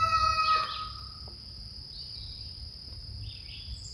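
A rooster crowing, its held call fading out about a second in. After that, quiet outdoor ambience remains with a faint steady high-pitched tone.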